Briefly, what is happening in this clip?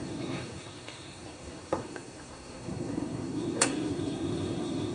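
Steel spatula clinking against a steel pan and plate as paneer cubes are stirred into simmering gravy.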